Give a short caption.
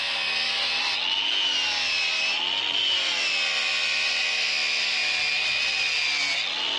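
DeWalt angle grinder with a wire wheel switching on and running steadily, scrubbing rust and scale off a steel air-seeder meter part. Its high whine dips and recovers several times as the wheel is pressed into the metal.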